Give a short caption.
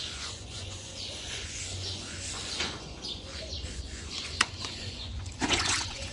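Small birds chirping over a steady low rumble.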